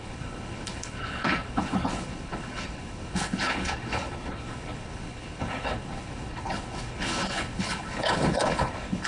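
Light, scattered clicks and clatter of small metal parts being handled, with one sharper click about one and a half seconds in and a short cluster of knocks near the end.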